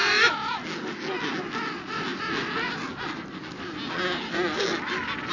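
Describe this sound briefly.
Emperor penguin colony calling.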